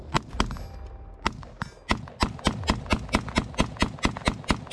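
AR-15 rifle firing semi-automatic: three spaced shots in the first second and a half, then from about two seconds in a fast, even string of about four shots a second.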